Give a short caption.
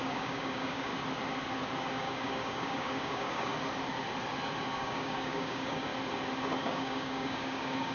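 JR Kyushu 813 series 200-subseries electric train (Toshiba GTO inverter) running at a steady speed, heard from inside near the cab: a steady hum of several even tones.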